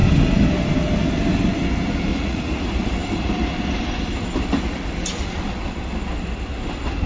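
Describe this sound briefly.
A Trenord ETR521 'Caravaggio' double-deck electric train running away down the line, its sound fading steadily as it recedes.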